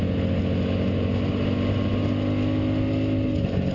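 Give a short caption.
Hobby stock race car's engine at racing speed, heard from inside the cockpit.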